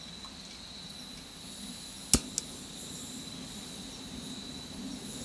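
Crickets chirping steadily in one high, continuous note. A single sharp click comes about two and a half seconds in, and a faint low rumble builds in the second half.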